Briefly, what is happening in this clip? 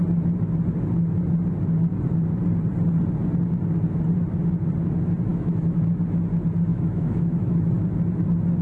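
Steady road noise inside a moving car's cabin.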